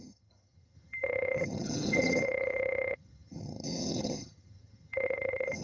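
Exaggerated snoring, three long snores in all: the first and last buzz with a steady high whine running through them, and the one between is rougher and breathier.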